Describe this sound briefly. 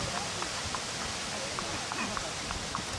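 Hoofbeats of a ridden horse moving over a sand arena, with voices in the background.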